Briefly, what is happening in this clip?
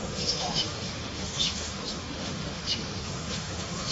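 Small birds chirping in the background, short high chirps scattered irregularly over a steady outdoor hiss.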